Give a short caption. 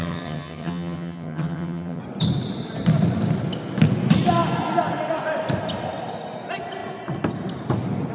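Basketball dribbling and bouncing on a wooden gym floor, with indistinct players' voices and shouts in a large, echoing hall.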